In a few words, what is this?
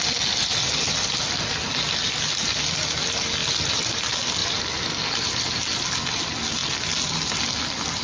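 frying meat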